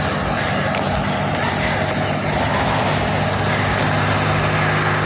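Steady high-pitched insect trilling, with a motorcycle engine approaching and growing louder over the last couple of seconds.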